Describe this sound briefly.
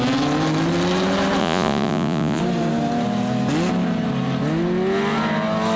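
Several autocross race cars' engines at full throttle, revving up and dropping through gear changes, with their pitches rising and falling and crossing one another as the cars pass.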